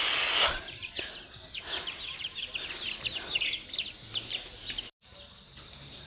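Ducklings peeping in a quick run of short, high chirps over a steady high insect drone. A brief burst of rustling noise comes right at the start.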